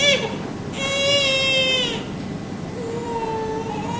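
A person's voice in a high, wordless whimper, like a child crying or a cat mewing: one short rising-and-falling whine at the start, then two longer held whines, the first about a second in and the second near the end.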